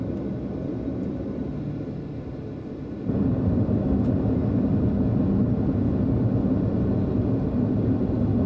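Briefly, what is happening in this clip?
Boeing 737-800 cabin noise during taxi: the CFM56-7B engines running with a steady low rumble and a low hum that comes and goes.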